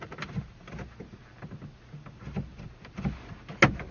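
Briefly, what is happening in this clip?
Plastic radio trim bezel on a Dodge Caravan dashboard being pried off by hand: a run of small clicks and creaks of plastic.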